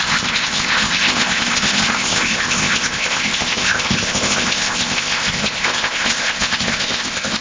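A stream of water pouring from a PVC pipe elbow into a fish tank with the inlet valve open all the way, a steady splashing rush that does not change.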